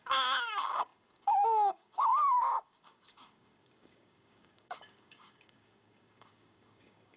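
Newborn baby crying: three short wails in quick succession in the first three seconds, the middle one falling in pitch, then quiet with only a few faint small sounds.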